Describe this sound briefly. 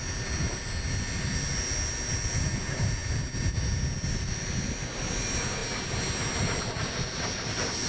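Fouga CM.170 Magister jet trainer's twin Turbomeca Marboré turbojets as the jet flies its display overhead.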